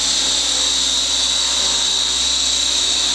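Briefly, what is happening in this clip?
Skyartec Wasp X3V flybarless electric RC helicopter hovering, its brushless motor and rotor giving a steady high-pitched whine that holds one pitch throughout.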